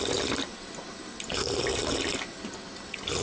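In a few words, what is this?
water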